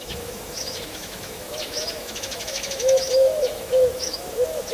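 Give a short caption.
Birds calling. A long run of low, evenly repeated hooting notes trails off into occasional single notes, over a scatter of short high chirps.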